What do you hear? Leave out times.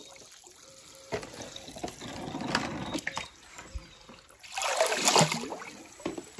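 Small toy cars being handled in water: dripping and sloshing with light plastic clicks and knocks, and a few louder splashes spread through.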